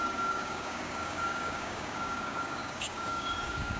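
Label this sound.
reversing alarm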